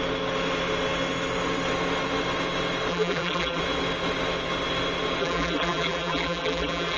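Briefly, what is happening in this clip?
Steady machine drone of a running industrial air compressor: an even rushing noise with several steady whining tones over it, holding level throughout.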